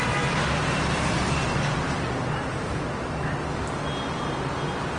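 Steady rumble of city road traffic from the streets below, a little quieter in the second half.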